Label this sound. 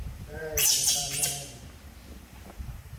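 monkey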